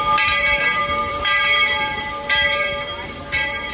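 Steam locomotive's brass bell ringing as the train pulls out of the station, about one strike a second, fainter with each strike as the engine moves away, over the low rumble of the train.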